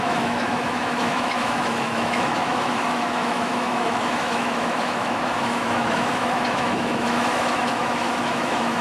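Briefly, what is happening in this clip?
Engine of a rail-mounted track maintenance machine from a tie gang running with a steady drone.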